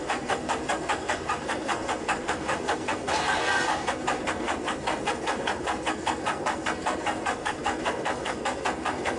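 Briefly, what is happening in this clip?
An engine running at idle with a fast, even beat.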